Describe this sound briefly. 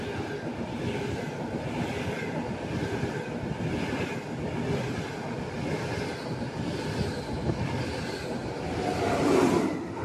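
High-speed electric trains (Trenitalia and Italo) passing through a station at speed.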